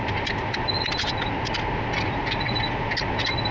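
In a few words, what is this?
plastic parts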